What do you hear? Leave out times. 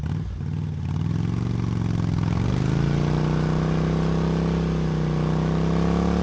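Biski amphibious motorcycle's engine revving up as it rides off the bank into the water.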